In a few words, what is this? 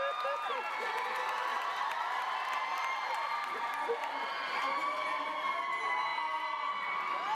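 crowd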